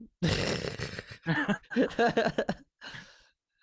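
Men laughing in a run of short bursts, ending in a breathy, sigh-like exhale a little after three seconds in.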